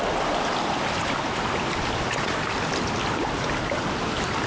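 Steady rush of a small mountain trout stream's flowing water, with a few faint ticks scattered through it.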